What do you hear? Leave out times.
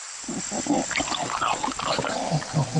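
A black-tailed deer browsing on leafy shrubs.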